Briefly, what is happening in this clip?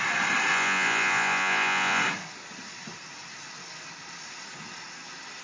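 Steam locomotive at rest venting steam.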